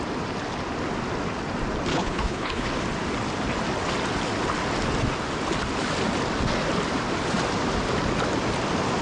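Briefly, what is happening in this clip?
Whitewater rapid rushing steadily, a dense wash of moving water that grows gradually louder.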